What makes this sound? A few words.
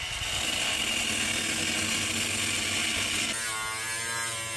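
angle grinder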